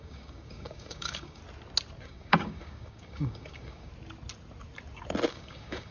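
A person chewing food close to the microphone, with wet mouth sounds and a few short sharp clicks and crunches scattered through.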